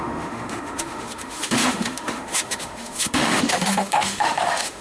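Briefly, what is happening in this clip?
A wooden lectern being smashed apart.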